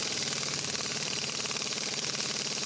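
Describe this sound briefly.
Pneumatic wrench running in five bursts, hard on and off, as it backs bolts out of a 1972 Johnson 20 HP outboard powerhead.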